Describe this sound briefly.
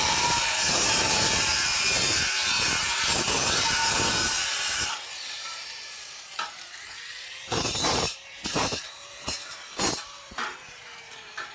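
Angle grinder cutting steel, a loud rasping hiss with a steady high whine.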